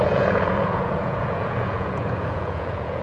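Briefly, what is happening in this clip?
An MD 500-type light turbine helicopter hovering close by.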